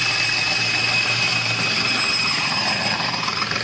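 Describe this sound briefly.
Electric granite and marble floor grinding machine running steadily with its abrasive stones grinding a concrete floor. A motor hum runs under a high, steady whine and a grinding hiss.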